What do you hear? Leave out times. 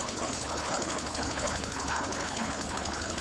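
Small stationary diesel engine running steadily with a rapid knocking beat, driving a concrete mixer whose turning drum churns and rattles a gravel-and-cement mix.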